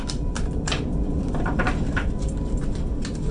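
Tarot cards being shuffled and handled, a run of quick, irregular card flicks and snaps, ending as a card is drawn and laid on the table.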